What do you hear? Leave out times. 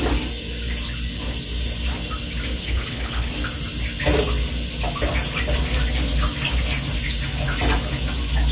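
Kitchen sink tap running.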